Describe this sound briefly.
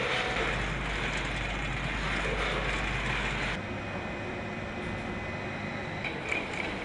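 Food-factory production machinery running: a loud steady hum.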